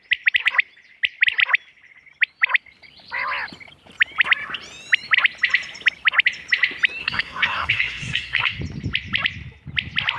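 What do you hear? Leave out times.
Common quail (batair) calling: bouts of sharp, rapidly repeated notes, broken by short pauses.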